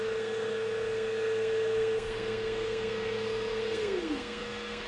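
Elegoo Saturn 4 Ultra resin 3D printer's Z-axis stepper motor whining at a steady pitch as it lowers the build plate after the print is resumed. About four seconds in, the pitch glides down as the motor slows.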